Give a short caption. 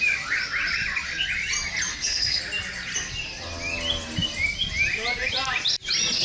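Caged white-rumped shamas (murai batu) singing in competition: a dense chorus of overlapping whistles and chirps.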